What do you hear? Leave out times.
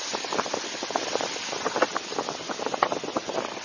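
Steady rush of wind and tyre noise from a car driving on a slushy, snow-covered road, picked up by a camera mounted outside above the car's roof. Dense crackling, rattling clicks run through it.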